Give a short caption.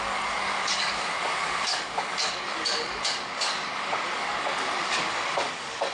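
Irregular sharp metal clanks and hammer blows ringing from scaffolding being put up, over the steady hum of the crane truck's engine.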